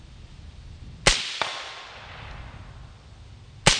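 Two shots from a suppressed BCM AR-15 rifle (Griffin Armament M4 SD2 suppressor), about two and a half seconds apart. Each is a sharp crack that rings away, followed a moment later by a faint tick.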